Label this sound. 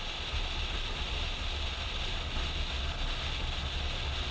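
motorcycle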